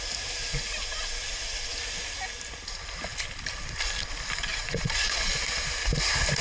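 Steady rush of whitewater pouring over and churning below a river weir. A few faint knocks come after the middle, and one sharp knock near the end stands out as the loudest moment.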